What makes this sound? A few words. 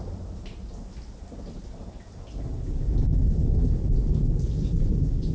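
thunder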